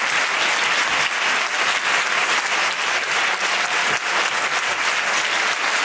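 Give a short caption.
Audience applauding steadily at the close of a concert band performance.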